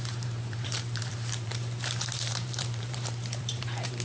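Bananas being peeled and handled: quick, irregular crinkling and tearing clicks of the peels, over a steady low hum.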